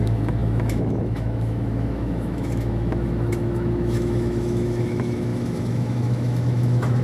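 Airbus A321 cabin noise on the ground: a steady droning hum of the idling engines and cabin air system, with a few faint clicks.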